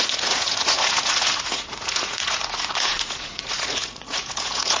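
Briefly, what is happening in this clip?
Thin clear plastic bag crinkling as gloved hands open it and pull out an engine main bearing shell.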